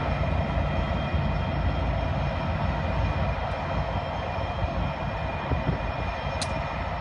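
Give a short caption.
Norfolk Southern diesel locomotives working a freight train past at low speed: a steady engine drone with a deep rumble and several held tones.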